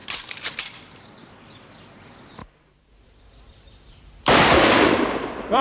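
A single loud rifle shot about four and a half seconds in, its echo dying away over a second or so. A man's voice is heard briefly at the start.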